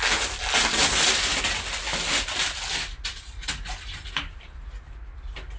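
Paper and plastic packaging rustling and crinkling as a sealed card-box envelope is opened and handled, dense for about the first three seconds, then thinning to a few light taps and rustles.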